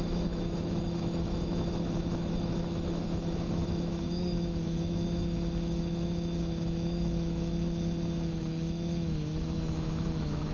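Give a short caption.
TBS Discovery quadcopter's brushless motors and propellers whining steadily.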